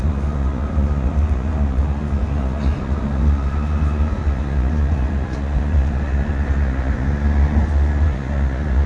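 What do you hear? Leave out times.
Tokaido Shinkansen train running, heard from inside the passenger cabin: a steady deep rumble.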